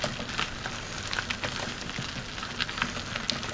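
Trike tyres rolling over an unpaved trail: a steady rolling rush with an irregular crackle of small clicks from grit and stones under the wheels.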